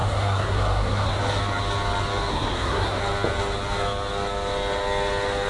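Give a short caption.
Electric hair clippers running with a steady buzz while trimming short hair at the back of the head.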